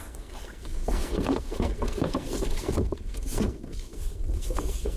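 Irregular knocks and clunks on a plastic kayak as the pedal drive is worked down into its well, over a low rumble. The water is too shallow for the drive to go down.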